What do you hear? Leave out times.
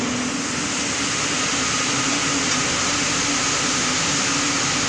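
A forklift moving through a spinning mill.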